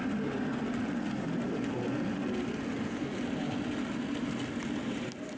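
Steady diesel-engine drone of a model BR Class 14 diesel locomotive as it runs along the track. It gets a little quieter about five seconds in.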